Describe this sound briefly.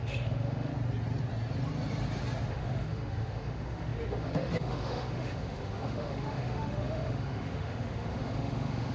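Busy street-market din: background chatter of people over passing motorcycle and car traffic.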